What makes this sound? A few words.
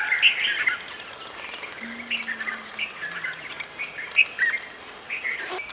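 peacock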